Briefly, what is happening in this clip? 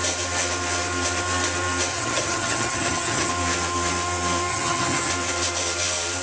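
Dual-action (DA) orbital sander running steadily against a car fender, sanding away spray-can paint and primer to prep it for repainting. The sander's pitch wavers slightly as it is worked over the panel.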